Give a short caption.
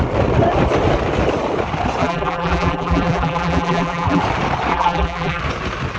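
Express passenger train running, heard from the open doorway of a sleeper coach: a steady rumble with a busy clatter of wheels on the rails and the coach rattling.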